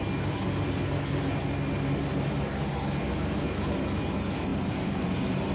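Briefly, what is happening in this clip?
Carbureted 383 stroker small-block Chevy V8 running on an engine dyno, idling steadily at an even speed with no revving.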